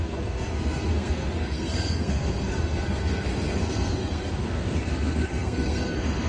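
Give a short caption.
Freight train of covered hopper cars rolling past: a steady rumble and clatter of wheels on the rails.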